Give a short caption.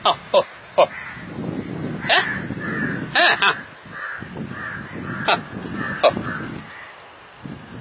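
Crows cawing, a dozen or so short harsh caws at irregular intervals.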